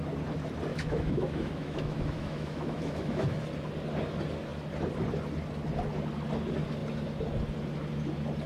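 Boat engine running steadily with a low hum, under wind and water noise, with a few light knocks.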